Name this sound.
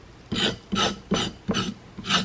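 knife scraping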